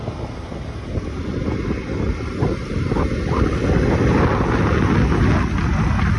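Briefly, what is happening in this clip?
Heavy wind rumble buffeting the microphone, mixed with road and vehicle noise, as when riding in open traffic.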